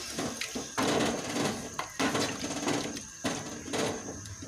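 Wooden spoon stirring chunks of butternut squash and carrot in coconut milk and water in a metal cooking pot, scraping and knocking against the pot in uneven strokes about once a second.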